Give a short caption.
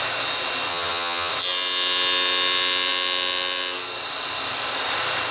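Mighty Viper V950 CNC vertical machining center milling a part under flood coolant: the spindle runs steadily and the coolant spray hisses.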